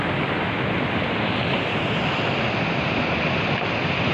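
Fast mountain stream rushing over boulders and rapids, a steady loud rush of water. The hiss grows brighter about halfway through.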